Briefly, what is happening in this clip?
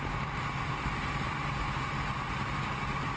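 Open-cockpit biplane's engine and propeller running steadily in cruise flight, a constant drone with rushing airflow over the open cockpit, holding the same pitch and level throughout.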